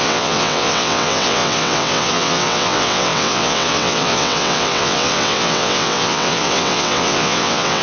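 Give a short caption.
Steady rain: an even hiss with faint scattered drop ticks.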